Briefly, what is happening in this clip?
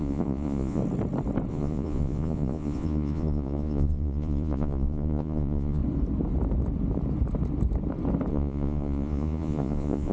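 Wind rushing over the microphone of a camera on a racing bicycle moving at speed: a steady low roar.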